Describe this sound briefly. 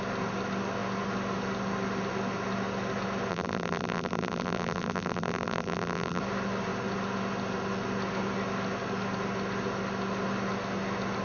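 A steady low electrical-mechanical hum with a constant low pitch, unchanging throughout, with no separate knocks or clicks.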